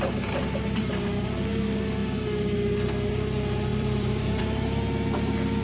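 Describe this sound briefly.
Forklift engine running steadily while the forklift is driven.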